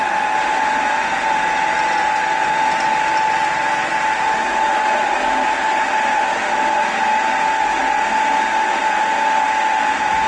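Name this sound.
drill press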